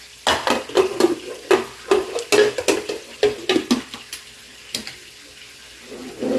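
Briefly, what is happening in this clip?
Aluminium pressure cooker lid being set on the pot and turned into place.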